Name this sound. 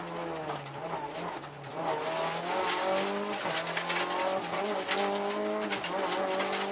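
car engine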